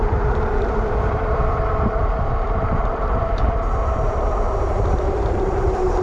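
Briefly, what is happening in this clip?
Super73 RX electric bike's hub motor whining while riding, its pitch slowly rising and falling with speed, over a heavy rumble of wind on the microphone.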